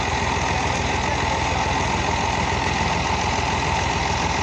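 Diesel engines of two farm tractors, an Al-Ghazi 480 and a 135, running steadily and evenly while hitched together in a tractor pulling contest.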